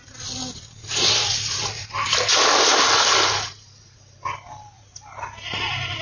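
A weighted cast net thrown into a river: a rushing swish as the net flies out, then a louder splash of about a second as it lands spread on the water.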